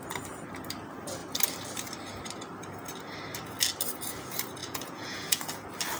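Light scattered clicks and small metal taps as fingers fit the thin metal clock hands and their screw-on cap onto a battery clock movement's spindle.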